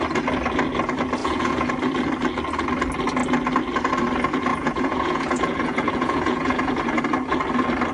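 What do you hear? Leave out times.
Battery-powered plastic toy washing machine running, its small electric motor whirring steadily.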